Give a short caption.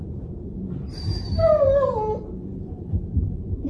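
Young shepherd-type dog nosing at a person lying on carpet.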